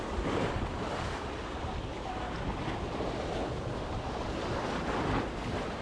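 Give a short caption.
Surf washing and splashing over shoreline rocks, swelling each time a wave breaks, with wind buffeting the microphone.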